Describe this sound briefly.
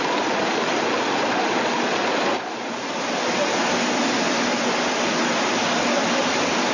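Steady rush of high-pressure water spraying.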